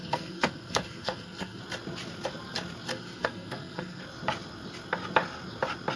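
Kitchen knife chopping fresh parsley on a wooden cutting board: a run of short, sharp knocks of the blade on the wood, about three a second.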